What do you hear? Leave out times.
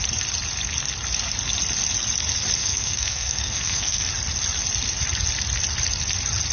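Bacon sizzling steadily in a frying pan on a portable gas camp stove: a constant high hiss over a low rumble.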